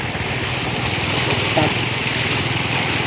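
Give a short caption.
Small motorbike engine running steadily through floodwater, with a steady hiss of splashing water over it.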